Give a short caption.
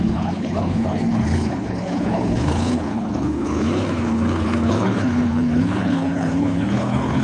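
A single race car's engine lapping a short oval during time trials, its note climbing as it accelerates down the straights and falling away as it lifts into the turns.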